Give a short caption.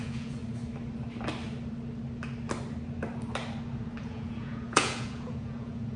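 Thin plastic water bottle crackling as it is squeezed and tipped up to drink: a scatter of sharp clicks.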